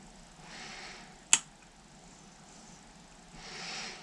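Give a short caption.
Multimeter probe tips being placed on the MOSFET legs of an electric scooter's controller board.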